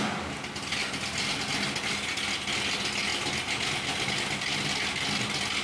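Chevrolet 454 big-block V8 in a 1969 Camaro SS with a radical cam, idling after a brief rev right at the start that settles down within about a second.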